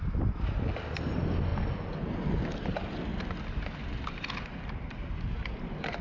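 Stihl chainsaw idling, a low steady running, with wind on the microphone and a few sharp clicks.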